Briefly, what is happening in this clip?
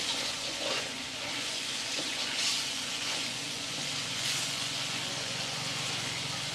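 Chicken masala sizzling and frying in a large iron kadai while a metal ladle stirs and scrapes through it. Frequent sharp clanks come from the ladle striking the pan.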